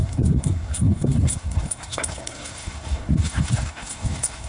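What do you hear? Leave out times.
Two small dogs, a Shih Tzu and a puppy, making short, irregular vocal sounds as they wrestle in play.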